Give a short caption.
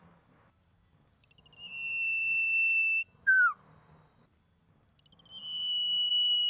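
Male common iora singing a call to a female.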